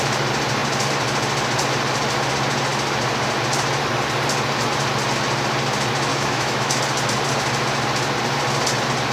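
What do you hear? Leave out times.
Steady whir of room fans and an air conditioner running, with a constant low hum.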